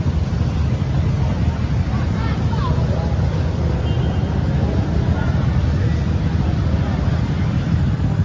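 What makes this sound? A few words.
traffic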